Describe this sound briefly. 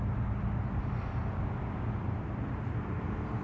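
Steady outdoor rumble and hiss over a low, even hum, with no distinct events.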